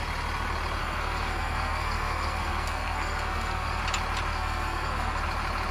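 Diesel truck engine idling steadily with a low hum. About three and a half seconds in there are a few faint clicks as the fuel cap is screwed onto the tank.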